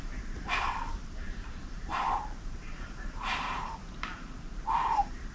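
A dog barking repeatedly: four short barks, about a second and a half apart.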